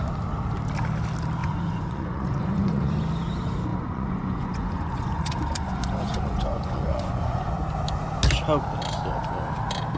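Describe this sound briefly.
A motor engine running.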